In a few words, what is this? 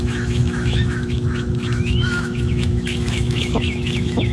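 bird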